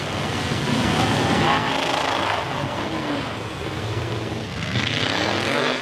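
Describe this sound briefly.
Engines of several full-size demolition derby cars revving at once, their pitches rising and falling as they drive at and ram each other.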